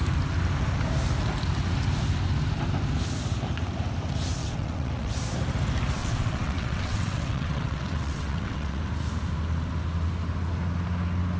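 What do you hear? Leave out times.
A truck engine running steadily, a low rumble, with brief high hissing sounds scattered through.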